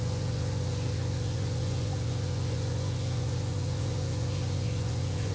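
Steady low hum with a faint hiss, unchanging in pitch and level.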